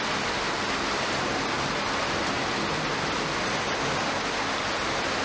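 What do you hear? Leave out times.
Steady background din of a car assembly hall.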